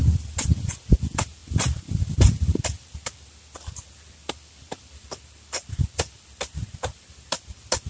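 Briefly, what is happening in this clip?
Hand hoe chopping into soil and weeds, dull thuds coming in clusters with pauses between.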